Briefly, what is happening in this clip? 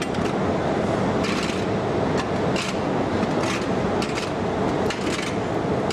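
CNC shaping lathe turning a porcelain insulator.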